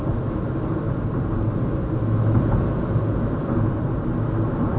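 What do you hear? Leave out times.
Steady road and engine noise inside a moving car's cabin, picked up by a dash cam's built-in microphone: a low drone of tyres and engine that rises and falls slightly with no sudden sounds.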